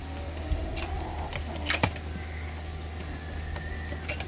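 Saw chain and 20-inch guide bar clinking as they are handled and fitted onto the chainsaw's powerhead: a few sharp metallic clicks and jingles, the loudest about two seconds in.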